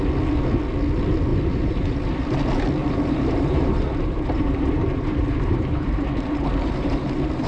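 Steady wind rush and rolling noise from a bicycle being ridden along a paved riverside path, heaviest in the low end.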